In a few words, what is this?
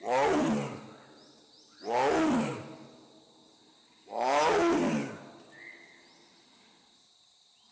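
tiger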